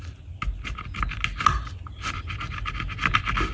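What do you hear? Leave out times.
Metal parts of an old hand drill being scraped and rubbed by hand, in bursts of rhythmic back-and-forth strokes.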